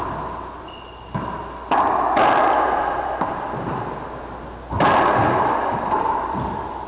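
Racquetball being struck by racquets and slamming off the court walls during a rally: about five sharp cracks, each followed by a long echo in the enclosed hardwood-floored court.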